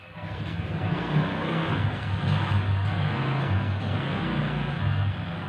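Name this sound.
motor vehicle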